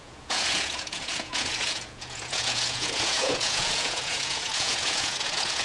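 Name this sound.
aluminium foil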